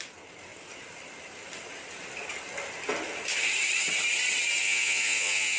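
Sagmit Evo 3 rear hub's freehub clicking as the rear wheel is spun by hand. A few faint clicks come first, then about three and a half seconds in it settles into a loud, steady, high-pitched ratcheting buzz of the pawls as the wheel freewheels.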